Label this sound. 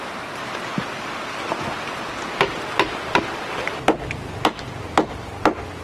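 wood knocking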